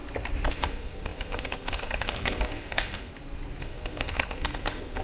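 Typing on a computer keyboard: a run of quick, irregular keystrokes as an email address is entered.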